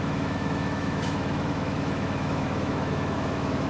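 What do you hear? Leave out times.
A steady low mechanical hum, even throughout, with a faint click or two.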